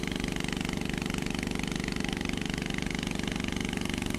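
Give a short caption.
Engine of a fire-brigade motor pump running steadily while pumping out floodwater.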